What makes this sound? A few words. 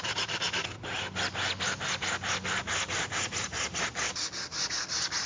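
sandpaper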